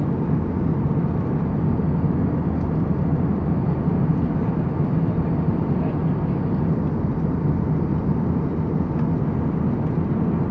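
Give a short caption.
Steady cabin roar of an Airbus A320 in flight, its jet engines and airflow heard from a window seat behind the wing.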